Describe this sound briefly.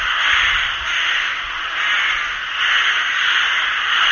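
A rook colony calling: many rooks cawing at once in a dense, continuous, overlapping chorus around their nests.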